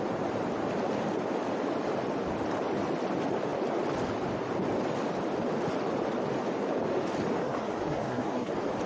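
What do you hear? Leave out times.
River water rushing steadily through the Virgin River's narrow canyon.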